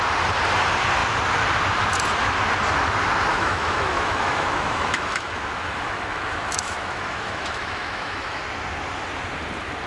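Jet engine noise from a Boeing 747-400's four turbofans at takeoff power during the takeoff roll: a loud, steady rush with a low rumble beneath. It falls off somewhat a little over halfway through as the aircraft runs away down the runway.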